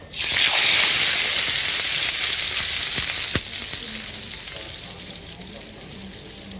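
A raw meat chop laid into a hot frying pan starts sizzling suddenly about half a second in, loud at first, then slowly dying down. Two sharp clicks come a little after three seconds in.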